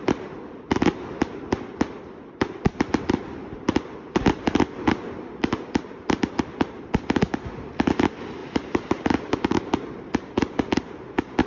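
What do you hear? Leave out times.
Aerial display fireworks going off in rapid succession: many sharp bangs of shells and comets bursting overhead, one close on another.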